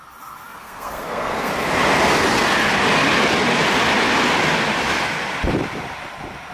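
Passenger train hauled by an E.464 electric locomotive passing at speed: a rush of wheels on rail and air swells up, holds loud for about three seconds and fades as the last coach goes by, with a sharp short thump about five and a half seconds in.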